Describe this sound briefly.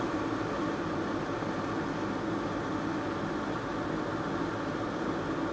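Hot air rework station blowing steadily at low airflow (ten percent, 380 °C) while reflowing corroded surface-mount solder joints: an even, unchanging hiss.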